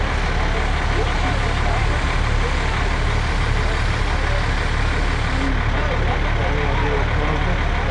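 Fire truck's diesel engine running steadily with a deep, even rumble, mixed with distant voices.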